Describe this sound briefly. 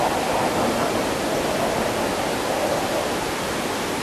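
Windy after-rain city ambience: a steady hiss of wind noise.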